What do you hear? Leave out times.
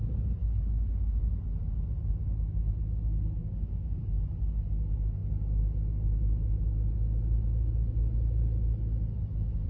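Porsche 911 GTS Cabriolet's twin-turbo flat-six engine running at low road speed, a steady low rumble heard from inside the cabin.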